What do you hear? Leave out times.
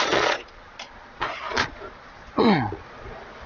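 Handling noise from an inverter welding machine's casing on a workbench.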